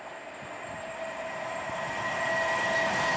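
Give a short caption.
Class 390 Pendolino electric express train approaching and passing close by at speed.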